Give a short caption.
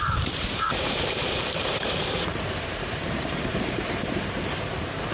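Hot oil sizzling in a pan of fried fish pieces, a steady hiss as the pieces are lifted out with a wire skimmer.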